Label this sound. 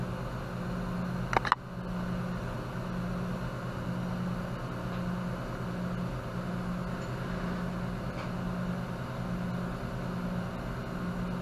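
machine hum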